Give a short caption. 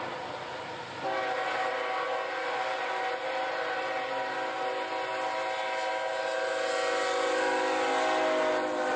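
Freight train locomotive's multi-chime air horn sounding for a grade crossing as the train approaches.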